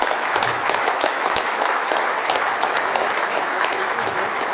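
Audience applauding: many people clapping at once, steady throughout.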